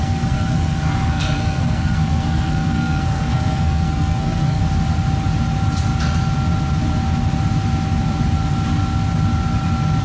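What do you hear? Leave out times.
Steady low rumble of running machinery with a constant high whine over it, and a few brief clatters of kitchenware.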